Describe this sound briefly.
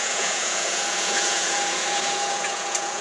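Class 50 diesel locomotive running slowly light engine.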